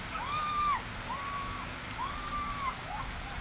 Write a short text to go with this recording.
Recorded with Zoom H4N at the Crown Fountain. It was 78 °F. There were around 20 tourists and visitors at the plaza. Young couples were taking selfies; around 5-6 children were playing in the fountain.